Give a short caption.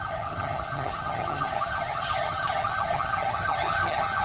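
Insects, likely cicadas, singing in a steady chorus in the trees.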